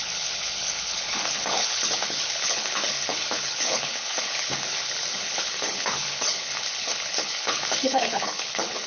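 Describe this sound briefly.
Chopped onions and green chillies sizzling as they fry in oil in a kadai. A perforated steel skimmer ladle stirs them, scraping and clicking against the pan over and over.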